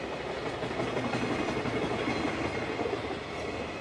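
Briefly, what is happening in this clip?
Freight train's container flatcars rolling past at close range: steady wheel-on-rail rumble with clicks from the rail joints.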